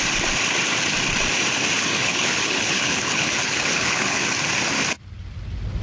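Water gushing steadily out of a borewell's outlet pipe and splashing onto the ground. It cuts off suddenly near the end, and a low whoosh swells in its place.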